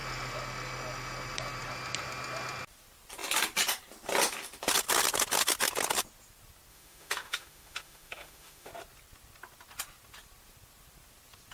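Creality Ender 3 Pro 3D printer running with a steady whine and hum, which cuts off about three seconds in. Then comes a quick run of loud clicks and scrapes as 3D-printed plastic case parts are handled and fitted together, thinning to scattered light clicks.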